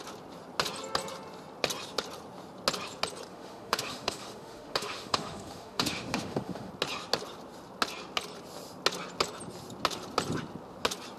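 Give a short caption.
Fists repeatedly punching a hanging heavy bag.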